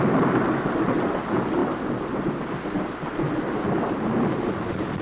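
A long rolling rumble of thunder that slowly fades, the tail of a crack just before, with steady rain underneath.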